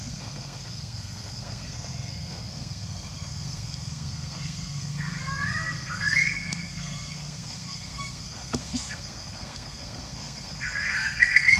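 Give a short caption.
Two short runs of wavering, rising animal cries.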